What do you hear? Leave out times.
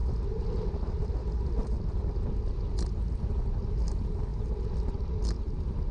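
Wind rushing over the microphone of a handlebar-mounted action camera on a road bike at about 27 mph, a loud, steady low rumble. A few sharp clicks sound here and there.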